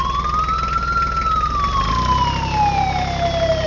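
A siren wailing in one slow sweep, rising to its highest pitch about a second in and then falling gradually, over a steady low rumble.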